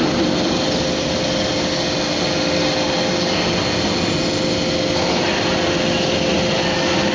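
Hydraulic briquetting press running, its hydraulic pump and motor humming steadily with a held whine as the ram compacts aluminium powder into round briquettes.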